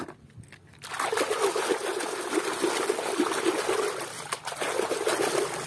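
A hand splashing and churning soapy water in a plastic basin while washing toy cars, starting about half a second in and easing off near the end. A few short knocks come just before it.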